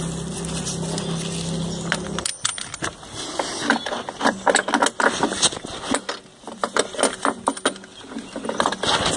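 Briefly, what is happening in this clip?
Irregular metallic clinks and rattles of hands and tools working in the engine bay around the oil filter housing.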